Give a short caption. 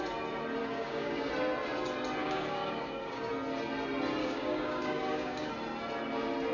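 Change ringing on York Minster's heavy ring of twelve church bells, cast in 1925, with a tenor of about 59 cwt, heard from the ringing chamber beneath them. A continuous stream of overlapping deep, boomy bell strikes.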